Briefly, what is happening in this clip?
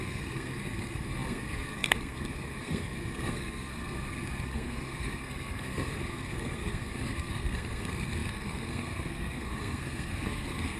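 Steady rush of wind on the microphone and water streaming past a moving inflatable boat on choppy sea. A few sharp knocks of spray or the hull slapping the waves break through now and then.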